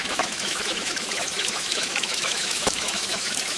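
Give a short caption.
Battered pieces deep-frying in a pot of hot oil: a steady sizzle with many small crackles and pops.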